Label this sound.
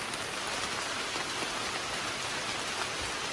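rain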